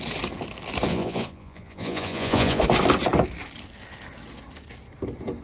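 Plastic packaging bag crinkling as it is opened and a folded mesh sunshade with bungee cords is pulled out, in two bursts of rustling, then quieter handling near the end.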